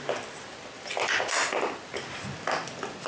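Handling noise from a rifle scope being turned over in the hands: a sharp click at the start, then a few more clicks and taps, one strong one near the end.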